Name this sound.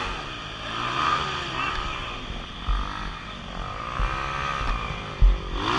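dirt bike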